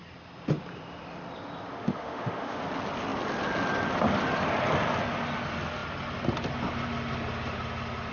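A car drives up, its tyre and engine noise growing to a peak about four seconds in, then settling to a steady idle. Several sharp knocks and clunks of gear being handled sound over it.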